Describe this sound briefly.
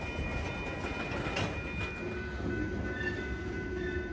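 Freight train cars rolling past at close range.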